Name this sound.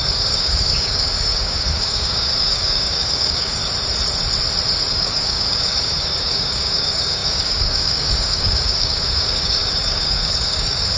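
insects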